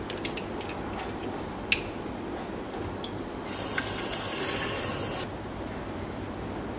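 A plastic spray bottle being handled and refilled: a few light clicks early on, then a steady hiss lasting about a second and a half from about three and a half seconds in.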